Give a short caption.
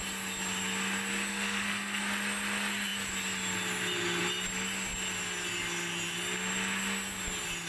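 Table saw ripping teak into thin strips: the motor's hum sags in pitch again and again as the blade bites into the wood.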